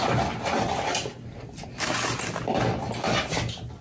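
Eating noises from a fast-food meal eaten at speed: chewing and sipping through a straw, with cardboard boxes and paper wrappers handled on the table. A sharp click stands out just after three seconds in.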